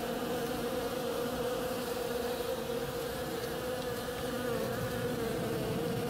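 Bees buzzing steadily as they forage among the flowers of a Boston ivy vine: a continuous hum of several overlapping wingbeats.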